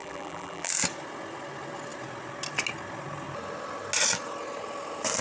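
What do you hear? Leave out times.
Stick welding a corner joint in hollow square iron, the arc struck and broken in short bursts.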